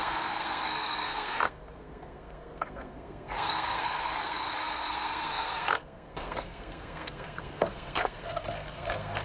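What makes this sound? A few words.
cordless drill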